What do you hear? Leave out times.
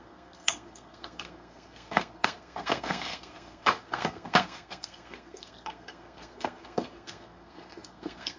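Table eating sounds.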